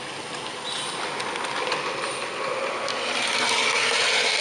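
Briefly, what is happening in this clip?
HO-scale model train running along its track, heard from a camera riding on it.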